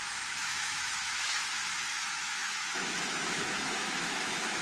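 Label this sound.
ambience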